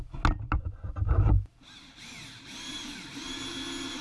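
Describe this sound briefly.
Timber battens knocking and clattering as they are laid on a plywood board.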